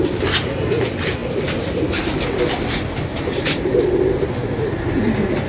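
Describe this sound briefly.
Domestic pigeons cooing, low warbling coos going on throughout.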